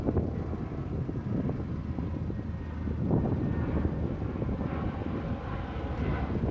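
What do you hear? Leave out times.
Wind buffeting the microphone: a gusty, fluctuating low rumble.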